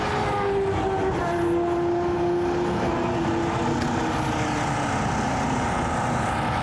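Motorcycle engines on a race track, heard as a steady drone whose pitches slide slowly up and down.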